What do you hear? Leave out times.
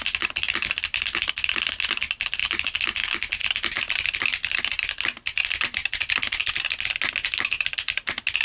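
Fast, continuous typing on a Mode Sonnet mechanical keyboard (FR4 plate, top mount) with Gateron Golden Cap V2 switches.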